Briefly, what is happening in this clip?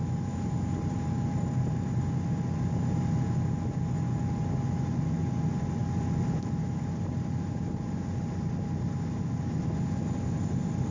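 Cruise boat's engines running steadily under way: a low, even drone with a thin steady whine on top.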